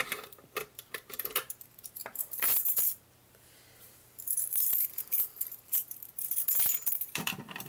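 A ring of keys jangling and clinking as it is handled, in short irregular bursts. There is a louder clatter about two and a half seconds in, a brief pause, then the jingling resumes.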